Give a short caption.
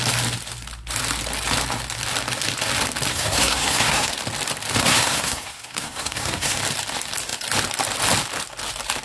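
Plastic packaging of a diamond painting kit crinkling and rustling as it is handled and packed back up.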